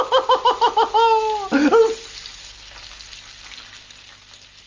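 A puppet character's high, rapid laugh, about ten quick beats ending on a long falling note. After it comes the hiss of air escaping from a punctured bicycle tyre, fading out over a few seconds.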